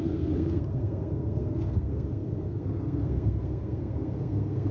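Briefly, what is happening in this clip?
Steady low rumble of an airliner's engines and airflow heard from inside the cabin during descent and landing.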